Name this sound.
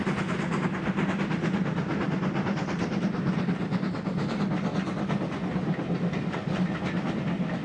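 steam train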